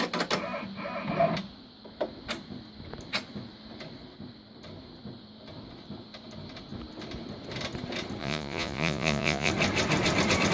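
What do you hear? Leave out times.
Brother PR1050X multi-needle embroidery machine stitching steadily at speed.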